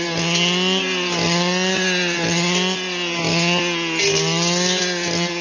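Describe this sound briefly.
Two-stroke brush cutter running at high revs.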